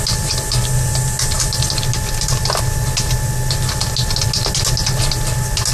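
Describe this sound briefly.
Typing on a computer keyboard: irregular key clicks coming in quick runs with short pauses, over a steady low hum.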